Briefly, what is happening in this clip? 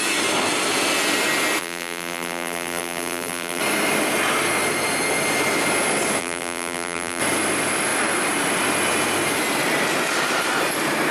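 MgO board production line machinery running.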